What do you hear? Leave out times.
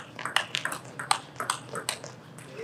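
Table tennis rally.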